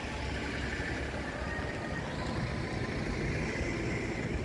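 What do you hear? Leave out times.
A convoy of SUVs and cars driving past one after another on a narrow country road: a steady rumble of engines and tyres.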